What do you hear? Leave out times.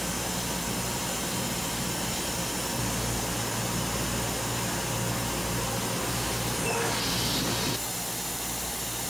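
Prima Platino 2040 CO2 laser cutting machine running as it cuts sheet metal: a steady mechanical noise with a low drone and a faint hum.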